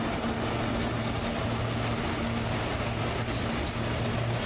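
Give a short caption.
WDP-4D diesel locomotive, with its two-stroke EMD engine, passing close by: a steady low engine hum over the continuous noise of a heavy train's wheels on the rails.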